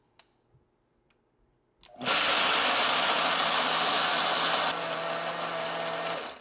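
Vitamix blender grinding dry kibble into powder, starting about one and a half seconds in, running loud for about four seconds, stepping down in level near the end, then stopping.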